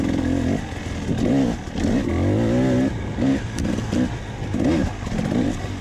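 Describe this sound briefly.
Dirt bike engine being ridden hard, its pitch climbing and falling over and over with the throttle.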